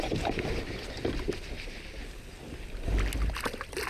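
A baitcasting reel is wound in while a hooked redfin is played on light line, with scattered light clicks and knocks of handling in a kayak. Near the end the redfin splashes at the surface.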